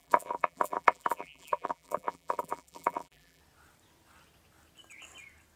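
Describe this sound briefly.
Whole cardamom and cinnamon being pounded with a pestle to crush them.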